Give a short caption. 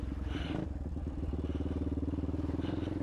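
Yamaha Raptor 700 sport quad's single-cylinder four-stroke engine running at fairly steady trail-riding revs, the pitch rising and easing a little with the throttle. Frequent short clatters and knocks from the quad jolting over the rough dirt trail.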